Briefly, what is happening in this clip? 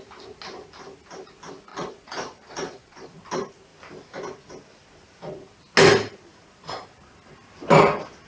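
A tap being worked by hand in a bench drill press chuck to cut threads.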